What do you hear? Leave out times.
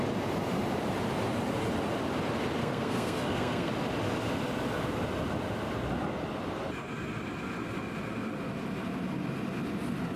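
Keikyu electric trains at station platforms.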